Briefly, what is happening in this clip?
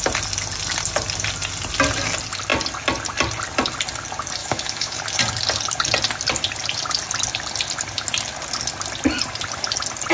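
Samosas deep-frying in hot oil in a kadai: a steady sizzle thick with small crackling pops.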